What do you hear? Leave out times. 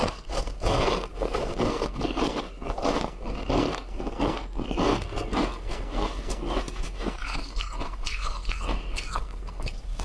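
Biting and chewing frost-coated ice blocks close to the microphone: dense, continuous crisp crunches and crackles, one bite after another.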